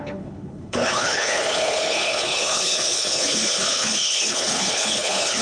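Bosch miter saw's motor switched on about half a second in, its whine rising quickly as the blade spins up, then running steadily while the blade cuts through a wooden board.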